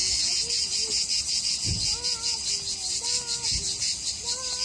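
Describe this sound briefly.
Cicadas singing.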